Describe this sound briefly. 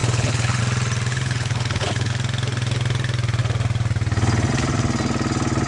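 Brush and branches crackling and snapping as a felled, snow-covered tree is dragged off the trail.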